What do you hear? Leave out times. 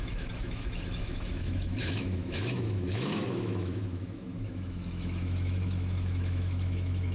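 The 325 hp 396 cubic-inch big-block V8 of a 1968 Chevrolet Impala SS idling steadily.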